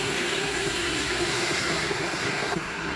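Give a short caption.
Kingtech K85 G4 model jet turbine running with a steady high whine.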